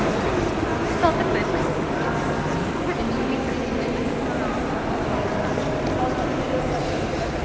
Yerevan, Arménie - Erevan train station
A train is arriving into the Erevan station, and after, I made a short walk with passengers. It's a forbidden short sound. In fact, the police caught me and asked me to stop. Train is nearly the only thing a little special in Armenia. It comes from the Soviet era.
Yerevan, Armenia, 1 September 2018, 11:45